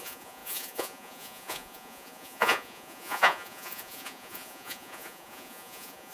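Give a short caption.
Aluminium pots and a saucepan being handled on a wooden board: scattered light clinks and knocks of metal.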